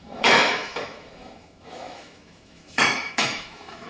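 Kitchenware clattering: a sharp knock about half a second in, then three more knocks near the end, as utensils and cookware are handled around a frying pan.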